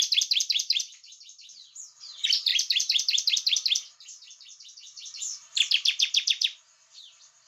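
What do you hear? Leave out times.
Bar-winged prinia (ciblek) calling.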